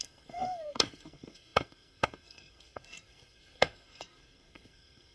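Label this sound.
knife chopping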